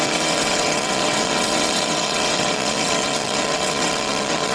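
String-trimmer (weedwacker) engine of a remote-controlled boat, running at a steady speed out on the water.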